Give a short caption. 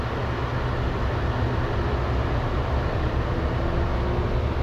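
A steady, machine-like low rumble with an even hiss above it, unbroken throughout.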